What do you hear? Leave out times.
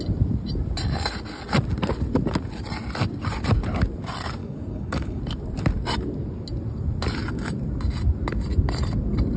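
Metal pry bar scraping and clicking against asphalt shingles as they are pried up, in irregular strokes with a few sharp cracks.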